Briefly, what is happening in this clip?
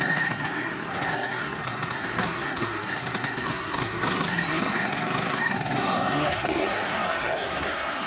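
Dirt bike engines running.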